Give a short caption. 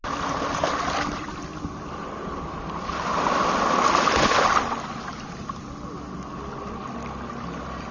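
Small sea waves washing in and breaking at the water's edge, close to the microphone, rising to three louder rushes of surf. A low steady hum runs underneath.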